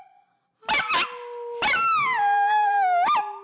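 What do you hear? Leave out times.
An American Eskimo dog howling together with a woman who howls along, in about six loud phrases with short breaks between them. Two voices sound at once: a long held note that slowly sinks, and a higher howl that wavers and swoops up and down above it.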